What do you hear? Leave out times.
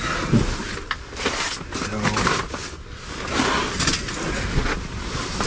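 A camp cot being shifted and dragged around inside a small ice-fishing shelter: rustling and scraping with scattered knocks.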